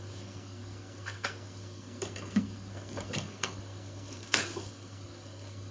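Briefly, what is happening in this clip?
A certificate being handled and lined up on the board of a hot foil stamping press: scattered light rustles and small taps.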